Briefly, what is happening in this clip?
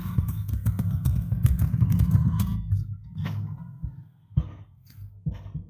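Typing on a computer keyboard: a quick run of keystrokes.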